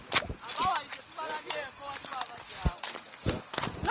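Several people's voices calling out, mixed with irregular sharp knocks and steps on rough, rubbly ground.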